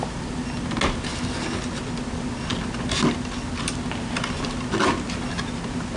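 Three sharp plastic clicks about two seconds apart from the battery-compartment clip of a LiteHawk Sprint RC truck being worked against the chassis, where the clip jams on the side bar.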